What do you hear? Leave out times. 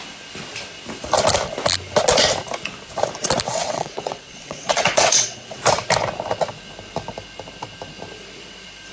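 Handling noise.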